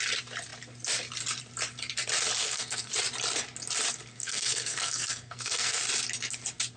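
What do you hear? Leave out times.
Wrapping of a new USB cable being pulled open by hand.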